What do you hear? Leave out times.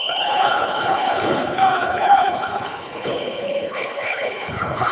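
Basketball bouncing on a hardwood gym floor amid indistinct voices of players and spectators, echoing in a large hall.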